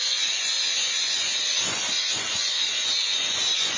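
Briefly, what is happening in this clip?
Angle grinder running with a steady high whine.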